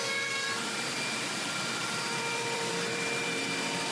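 CNC router running with its dust extraction: a steady rushing hiss under a high whine of several pitches. About a second in the high whine cuts off, leaving a lower steady hum.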